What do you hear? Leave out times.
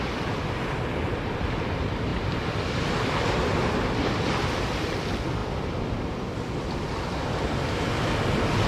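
Ocean surf on a sand beach: small waves breaking and washing up the shore.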